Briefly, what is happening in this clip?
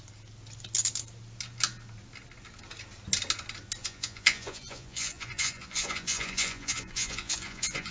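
Hand-tool work on an alternator being mounted on a small-block Chevy engine.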